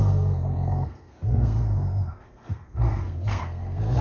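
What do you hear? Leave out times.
Rottweilers growling while play-fighting, low rumbling growls in four or five long bouts broken by short pauses.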